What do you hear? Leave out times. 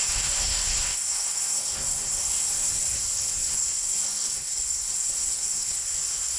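Makita GA4033 angle grinder with a diamond cutter blade cutting a groove in a concrete paver, its motor whine steady under load.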